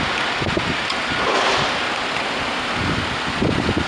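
Wind on the microphone over a steady outdoor hiss, with a few brief low bumps, once shortly after the start and a cluster near the end.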